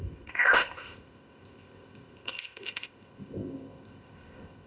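Small plastic paint pots handled on a table: a short scrape about half a second in, then a few light clicks and a soft knock.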